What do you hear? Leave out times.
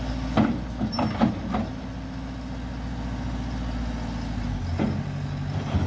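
JCB 300T compact track loader's four-cylinder turbo diesel running steadily as the machine moves and works its bucket. Sharp knocks from the machine come in three spells.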